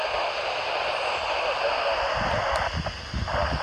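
Steady hiss from a Yaesu FT-470 handheld FM receiver's speaker, the open channel listening to a satellite downlink between calls. Low uneven rumbling joins it in the second half.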